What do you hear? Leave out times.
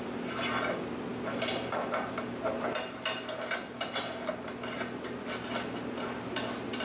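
Steel pin and tubular steel spacer being worked into a welded steel linkage mount: irregular metal clinks, taps and scraping as the parts are slid and seated by hand.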